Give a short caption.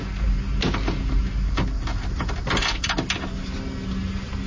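Irregular clicks, knocks and metallic clinks of hands working on the power window parts inside a car door with its trim panel off, over a low hum that comes and goes.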